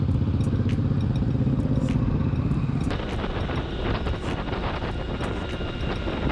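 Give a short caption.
Yamaha R15S single-cylinder motorcycle engine running as the bike is ridden.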